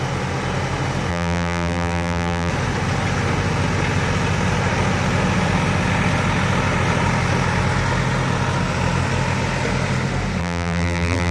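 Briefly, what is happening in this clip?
Diesel tractor engines (Massey Ferguson, New Holland and John Deere) running under load as they pull rotary tillers through wet paddy mud, a steady engine drone whose pitch rises and falls now and then.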